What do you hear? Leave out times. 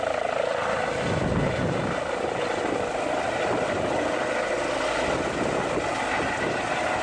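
Eurocopter EC135 twin-engine rescue helicopter at lift-off power: steady turbine and rotor noise with a thin high whine running over it, as it lifts off and climbs overhead.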